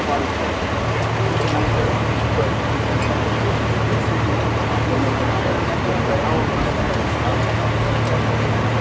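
Idling vehicle engine: a steady low hum that settles in about half a second in, under indistinct voices and street noise.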